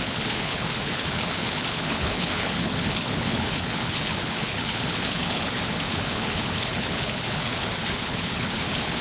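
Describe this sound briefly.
Heavy thunderstorm rain pouring steadily, an even, unbroken hiss.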